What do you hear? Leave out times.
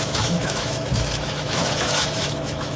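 Plastic bag rustling and crinkling in a run of irregular crackles as it is handled and opened.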